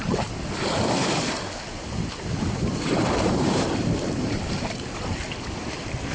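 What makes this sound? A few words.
ocean waves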